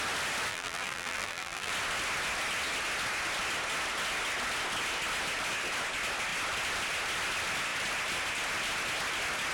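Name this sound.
audience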